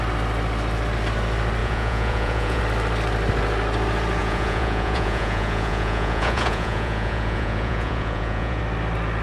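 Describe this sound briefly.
John Deere 4052R compact tractor's diesel engine running steadily as it works brush with its grapple.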